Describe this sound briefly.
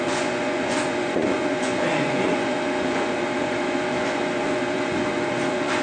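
Steady electrical mains hum made of a few even tones.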